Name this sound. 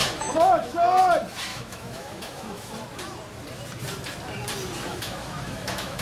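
shouting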